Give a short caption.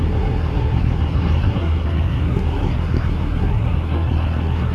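Steady low hum and rumble of outdoor background noise, unchanging throughout, with no distinct events.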